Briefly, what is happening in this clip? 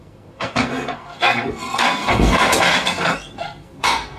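Crockery clattering as a plate is taken from a kitchen cupboard.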